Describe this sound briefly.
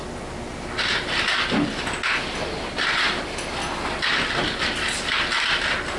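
Irregular handling noises.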